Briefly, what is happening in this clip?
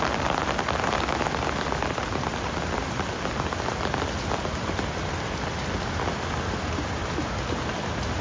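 Steady rain falling, with many close drops pattering.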